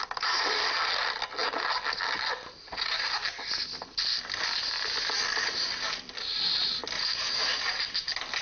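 A long twisting balloon being blown up by mouth, its latex squeaking and rubbing as it pushes out through fingers wound in a figure-eight. There are a few short breaks, where the blowing pauses for breath.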